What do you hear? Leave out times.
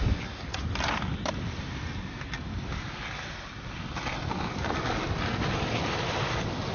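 Skateboard wheels rolling over rough concrete, a steady low rumble, with a few sharp clacks of the board.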